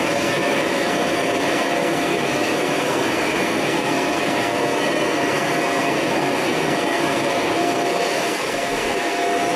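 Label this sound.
gas burner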